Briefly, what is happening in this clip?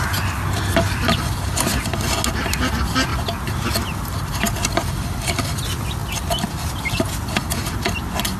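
Chickens clucking softly.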